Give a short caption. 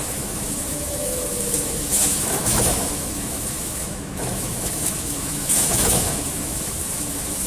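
450XWS servo flow-wrapping machine running.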